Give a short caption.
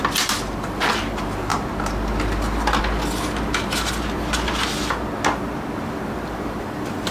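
Quick irregular clicks and taps from fingers on a smartphone and from handling its hard plastic flip-cover case and packaging on a table. The clicks come thick for most of the time.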